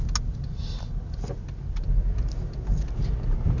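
Steady low rumble with a few faint clicks and taps, one about a third of a second in and another about one and a half seconds in.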